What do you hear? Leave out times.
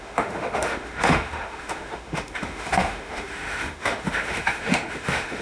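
Cardboard shipping box being opened and its contents taken out by hand: scattered knocks, scrapes and rustling of cardboard and packaging, with a few sharper knocks spread through.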